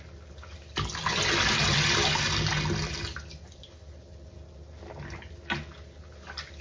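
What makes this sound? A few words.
sponge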